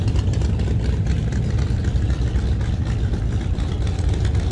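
Car engine idling with a steady deep note.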